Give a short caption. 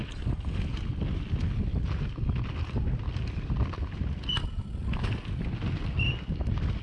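Downhill mountain bike running fast down a dirt forest trail: tyres rumbling over dirt and roots, with the bike clattering and rattling over the bumps and wind noise on the microphone.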